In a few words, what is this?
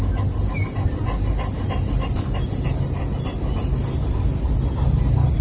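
insect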